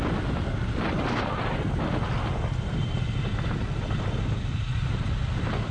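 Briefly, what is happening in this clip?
Wind buffeting the microphone of a moving motorcycle in gusts, over the low steady running of the motorcycle's engine.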